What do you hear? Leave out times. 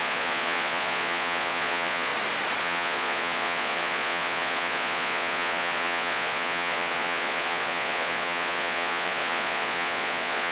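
Steady rain falling on leaves and pavement, an even hiss with no breaks.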